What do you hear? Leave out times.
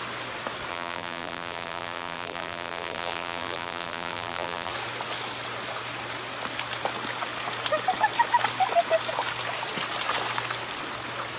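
Shallow stream babbling over stones while dogs wade and splash through it.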